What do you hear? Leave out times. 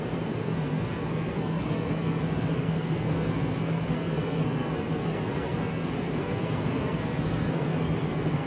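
Portram low-floor tram standing at the platform with its onboard equipment running: a steady low hum with a faint high whine above it.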